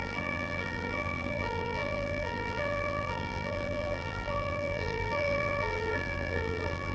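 Emergency sirens, apparently from the airport fire truck: held tones stepping back and forth between several pitches about twice a second, over a low steady engine hum.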